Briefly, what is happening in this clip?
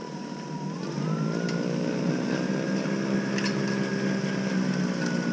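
Greenworks Pro 80V two-stage electric snow blower running with a steady electric whine that grows louder as it comes closer while throwing snow.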